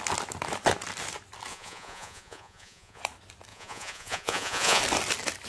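Clear plastic wrap crinkling as it is pulled off a boxed card-making kit by hand, quieter in the middle and louder again near the end.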